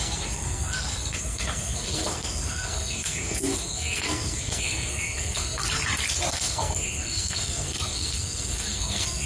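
Outdoor ambience: a steady high-pitched insect drone over a low hum, with faint bird chirps and scattered small clicks.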